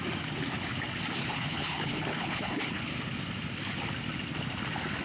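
Water sloshing and splashing around a farmer's legs as he wades through a flooded rice paddy, over a steady rush of wind on the microphone, with a few small splashes or ticks.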